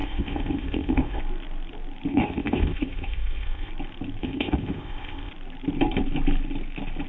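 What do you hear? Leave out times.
Rowing strokes of a single racing scull.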